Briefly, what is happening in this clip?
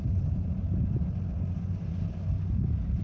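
Farm machine's engine running steadily, a continuous low hum.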